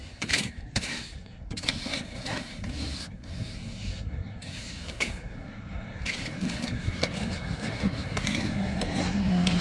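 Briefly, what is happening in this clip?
Scraping and knocking of hand concrete work: a bucket set down, cement mix dumped onto the roof slab and spread and smoothed by hand, in many short scrapes and knocks. A steady low hum runs underneath.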